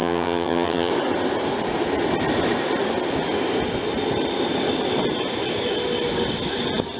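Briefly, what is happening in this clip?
Frecciabianca passenger train hauled by E.414 electric locomotives pulling into a station platform. Its coaches rumble past while the brakes squeal in several steady high tones as it slows.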